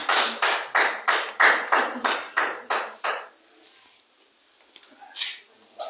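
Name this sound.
clapping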